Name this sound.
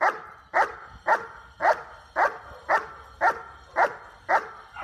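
dog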